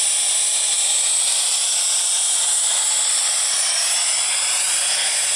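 Pop-off (safety) valve on a vertical fire-tube boiler venting steam in a loud, steady, high hiss: the boiler is at its 75–80 psi blow-off pressure.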